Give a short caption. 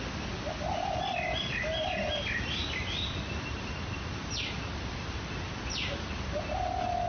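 Wild birds calling.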